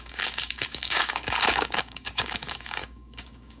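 Foil wrapper of a 2024 Bowman baseball card pack being torn open and crinkled by hand, a dense run of crackles and rips over about three seconds that stops shortly before the end.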